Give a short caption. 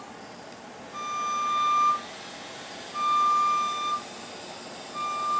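JLG scissor lift's motion alarm beeping as the platform lowers.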